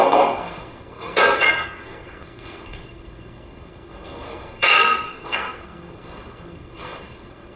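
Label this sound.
kettlebell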